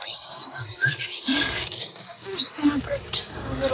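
Paper and fabric rustling and crinkling as journal pages are folded back and a piece of cotton fabric is pulled out and unfolded, with faint murmured speech.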